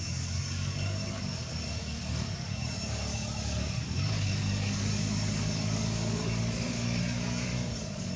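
A motor vehicle engine running steadily, growing louder about four seconds in and easing off near the end, with a steady high-pitched hiss behind it.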